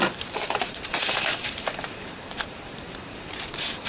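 A seed packet crinkling as it is handled and cut open with scissors: a cluster of sharp snips and rustles in the first second and a half, quieter in the middle, then a few more near the end.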